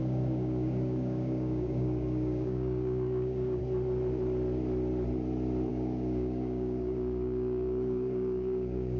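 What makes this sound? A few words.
motorcycle exhaust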